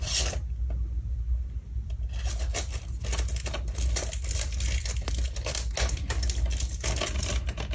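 Plastic shrink wrap being torn and peeled off a Blu-ray slipcover: soft intermittent crinkling and tearing. There is a brief quieter stretch about half a second in, and a sharper snap about five and a half seconds in.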